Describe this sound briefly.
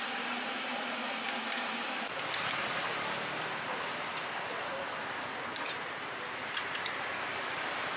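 Utensils clinking against plastic bowls and a stainless steel steamer as steamed meatballs are cut and plated.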